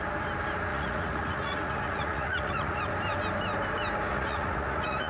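Seabirds, most likely gulls, giving many short overlapping calls over a steady background noise; the calls grow thicker from about one and a half seconds in.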